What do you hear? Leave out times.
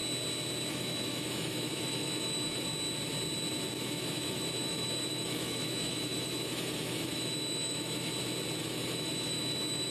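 Steady cockpit noise of a TA-4J Skyhawk in flight: its Pratt & Whitney J52 turbojet and the rush of air over the canopy, heard from inside the rear cockpit, with steady high-pitched whines and a low drone that do not change.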